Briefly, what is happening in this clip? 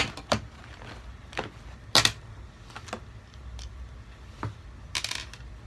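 Scattered sharp clicks and taps of small objects being handled close to the microphone.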